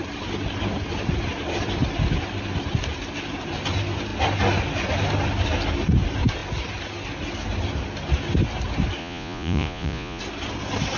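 Handling noise from crocheting with a metal hook and yarn: a steady low rumble with a few soft knocks, as hands and hook bump against the work surface.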